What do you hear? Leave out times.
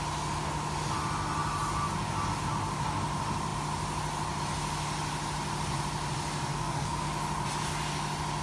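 Steady mechanical hum and hiss of workshop machinery running, with a constant low drone and a higher steady tone over even noise.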